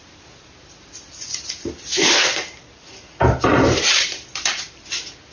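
Stiff dry lasagna sheets being handled and laid into a glass baking dish: a rustling scrape about one and a half seconds in, then a louder clatter with a dull knock about three seconds in, followed by a few small taps.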